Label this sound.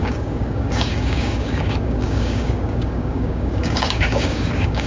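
book pages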